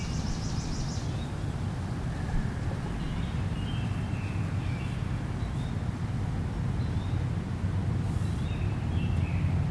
Glendale Cemetery North
Recorded on Mother's Day, Sunday, May 14, 2017 at 1:50pm. It was windy, and the sound was edited lightly to remove exceptionally loud wind noise. The sound was recorded using a Zoom Q3HD Handy Video Recorder and Flip mini tripod that was set on the ground. I sat under trees in order to try to capture the rustling of leaves, which can be heard toward the end of the recording.